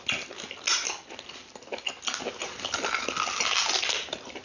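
Close-up mouth sounds of eating by hand: sharp wet smacks and clicks as fingers are licked clean. About two and a half seconds in comes a longer, slurping bite of fufu dipped in egusi soup.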